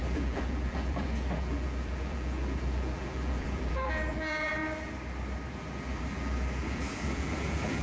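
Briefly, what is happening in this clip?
EMD GL18B diesel-electric locomotive under way, heard from beside its cab: a steady low engine drone with wheel and rail noise.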